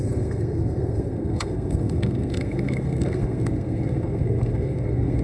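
Steady low outdoor rumble with a faint hum, and a single sharp click about one and a half seconds in.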